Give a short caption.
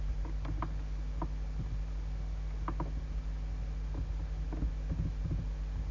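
Scattered clicks of a computer mouse and keyboard, some in quick pairs, over a steady low electrical hum.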